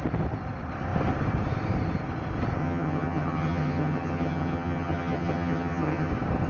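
Yamaha R15 V3's 155 cc single-cylinder engine running steadily while cruising in sixth gear, mixed with wind rushing over the microphone. A short falling tone is heard near the end.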